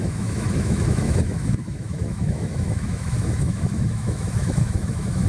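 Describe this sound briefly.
Deutz-Fahr 6090 HTS combine harvester running as it cuts and threshes wheat, a steady deep drone.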